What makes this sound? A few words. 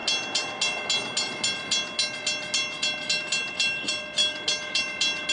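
crossing bell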